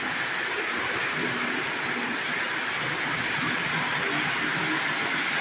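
Several Lionel O-gauge toy trains running at once on three-rail track: a steady whir of motors and wheels on the rails.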